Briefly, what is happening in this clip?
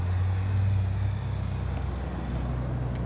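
Skateboard wheels rolling on an asphalt path, with cars passing on the road alongside.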